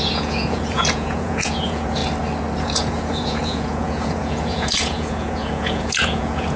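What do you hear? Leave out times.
Mouth sounds of a person eating rice by hand: chewing with many short, irregular wet smacks and clicks, now denser, now sparser, as rice is mixed with the fingers and eaten in handfuls.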